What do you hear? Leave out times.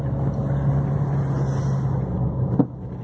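Car engine and tyre noise heard from inside the cabin while driving along a rough dirt forest track.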